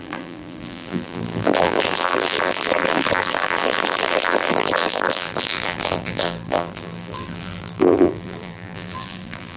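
The last guitar chord dies away, then a small audience applauds for about four seconds, thinning to a few scattered claps. There is a single knock near the end.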